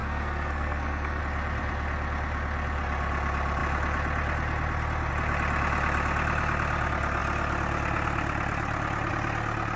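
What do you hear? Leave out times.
1994 Case IH tractor's diesel engine idling steadily.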